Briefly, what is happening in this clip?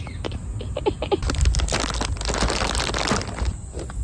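Small clicks and handling sounds of camp cooking prep at a grill pan.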